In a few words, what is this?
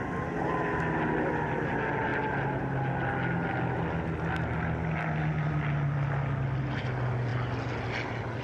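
propeller aircraft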